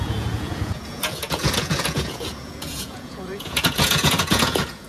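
Metal cooking utensils clattering in two quick runs of sharp strikes, one about a second in and a louder one near the four-second mark, over a steady low hum and background voices.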